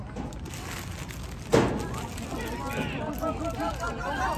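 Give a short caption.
Scattered voices of spectators and players on and around a youth football field.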